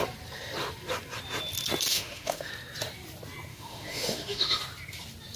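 A knife peeling and cutting a fresh eggplant (brinjal), with short scraping and crunching clicks; the sharpest crunch comes about two seconds in. An animal calls faintly in the background.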